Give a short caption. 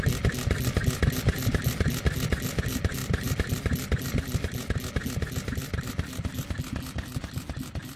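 1949 Daikin Type 2KH 2 hp hopper-cooled kerosene engine with spark ignition, running steadily with a rapid, even mechanical clatter.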